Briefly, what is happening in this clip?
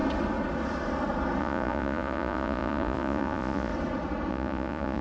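Steady engine drone with a slowly wavering, phasing tone.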